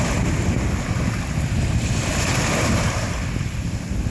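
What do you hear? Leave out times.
Small waves breaking and washing over a pebble beach.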